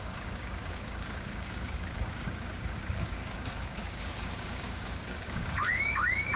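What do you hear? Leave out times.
Heavy diesel engine running.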